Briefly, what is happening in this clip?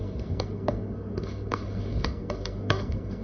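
A metal spoon scraping and tapping against a plastic yogurt cup as yogurt is scooped out: a string of irregular small clicks and scrapes over a low steady hum.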